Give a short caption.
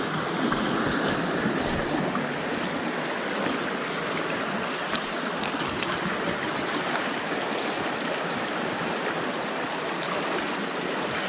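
Shallow stream rushing steadily over rocks.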